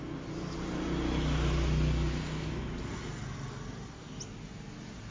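A motor vehicle's engine goes by, its low hum swelling to a peak about two seconds in and then fading.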